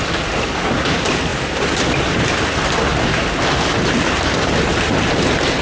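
Hail and rain beating on a motorhome and the wet pavement: a dense, steady clatter dotted with many sharper single hits.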